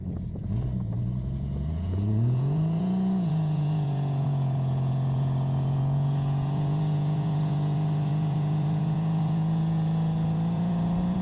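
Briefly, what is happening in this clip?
Ford XF Falcon ute's straight-six engine revving hard through a burnout, spinning the rear tyres.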